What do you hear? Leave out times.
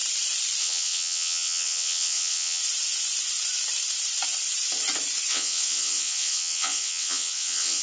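Chopped carrot, beans, sweet corn and onion frying in butter in a pan with a steady sizzle, while a metal spoon stirs and scrapes through them.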